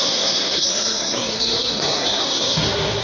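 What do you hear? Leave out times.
Futsal play in a sports hall: shoes squeak over and over on the court floor and the ball thuds as it is kicked and bounces, all echoing in the large hall.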